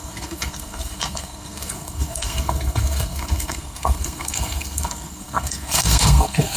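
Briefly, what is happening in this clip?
Small, scattered clicks and taps of a hand screwdriver turning screws out of a Wltoys A959 RC buggy's plastic suspension arm and steering hub, with the plastic parts rattling as they are handled.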